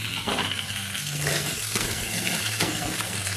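Meat sizzling on a foil-lined gas barbecue grill: a steady crackling hiss.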